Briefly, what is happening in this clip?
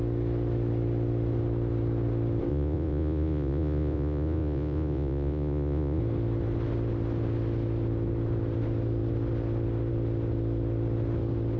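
150cc Super Hornet automatic motorcycle's engine running at a steady cruising speed, its drone holding one unchanging pitch, with road and wind noise underneath.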